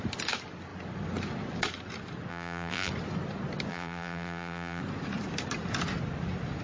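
Dry dead branches cracking and snapping as they are bent and broken by hand. There are three sharp cracks, the loudest about one and a half seconds in, then lighter snaps and crackles near the end.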